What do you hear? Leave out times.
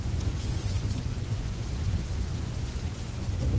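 Steady rain falling.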